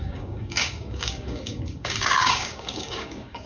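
A crisp fried prawn cracker crunching and crackling, with a sharp crack about half a second in and the loudest, longest crunch just past halfway.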